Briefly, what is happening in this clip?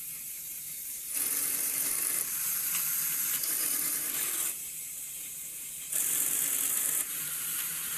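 Automated LEGO Mindstorms RCX loom weaving on mains power.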